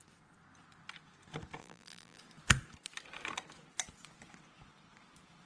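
Scattered light clicks and taps of hand tools working a motorcycle's rear brake caliper mounting bolt loose, irregular rather than a steady ratchet rhythm, with one sharper click about two and a half seconds in.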